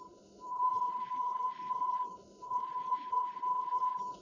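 Sine-wave test tone of about 1 kHz played through the repaired Sanyo DCX 3300KB amplifier, steady with faint overtones, cutting out briefly twice as a front-panel knob is turned. A faint hum lies beneath it.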